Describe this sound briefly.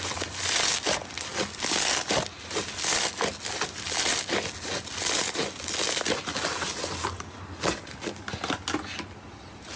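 Slime being stretched and squished by hand, giving dense wet crackles and pops as the air pockets in the fluffy slime burst.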